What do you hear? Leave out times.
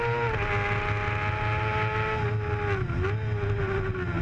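Racing sport bike engine at high revs, heard from a camera on the bike itself.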